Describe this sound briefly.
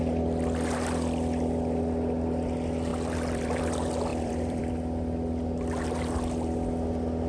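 Small boat's outboard motor running steadily at speed as the boat passes by, a steady drone.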